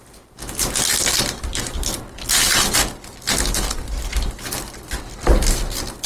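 Foil trading-card pack being torn open by hand, a few short, faint tearing and crinkling rips of the wrapper.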